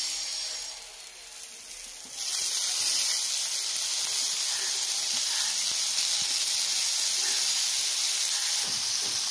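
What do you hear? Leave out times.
Beef seekh kababs sizzling in hot oil on an iron tawa.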